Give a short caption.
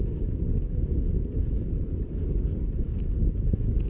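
Wind buffeting the microphone over the steady rumble of mountain bike tyres rolling on a muddy dirt trail, with scattered light clicks and rattles from the bike.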